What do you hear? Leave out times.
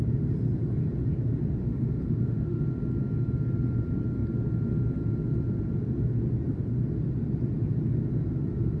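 Steady in-flight cabin noise of an Airbus A330-300, heard from a window seat beside the engine: a deep, even rumble of engine and airflow with a faint steady whine above it.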